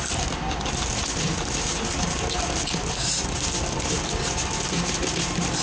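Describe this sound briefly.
A person eating with gloved fingers: scattered small clicks and smacks of chewing and lip smacking, with the crinkle of a plastic glove as fish is picked off the bones on a metal tray.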